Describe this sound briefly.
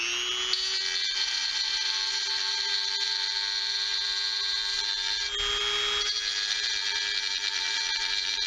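Dremel rotary tool with an eighth-inch ball-nose carbide end mill running at high speed, a steady high whine, as it grinds out a crack in a two-stroke dirt-bike crankcase half to cut a channel for a weld. A few short scrapes break in as the bit bites.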